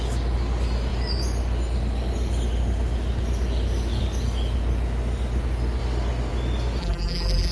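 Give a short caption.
Black cat purring, a steady low rumble, while being stroked.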